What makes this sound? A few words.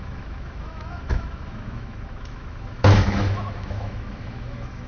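electrical arc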